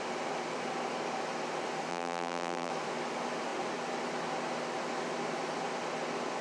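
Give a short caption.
Steady drone of a light airplane's piston engine and propeller heard inside the cockpit in flight: a constant hum of several even tones over a wide rush of air noise.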